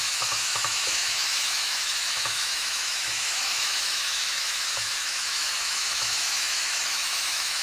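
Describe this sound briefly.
Ground beef and pork sizzling steadily as they brown in hot oil in a frying pan.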